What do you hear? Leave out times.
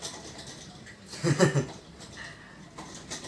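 A spoon scraped in repeated strokes over oiled skin on a man's back during kerokan (Indonesian coin-rubbing), giving a faint scratchy rubbing.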